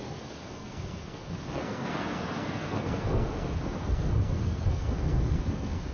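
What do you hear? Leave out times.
Steady rain with a thunderstorm.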